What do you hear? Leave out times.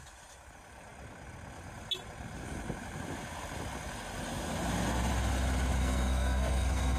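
Engines of a Lada Niva and a Suzuki Jimny labouring under load as the Niva tows the mud-stuck Jimny out on a strap. The pitch rises and falls with the throttle, in two long pushes.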